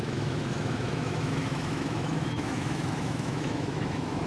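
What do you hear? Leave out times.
An engine running steadily, a continuous low drone that holds its pitch without revving.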